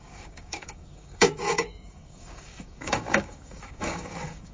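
A few scattered light knocks and clinks of metal kitchenware being handled, with a short metallic ring about two seconds in.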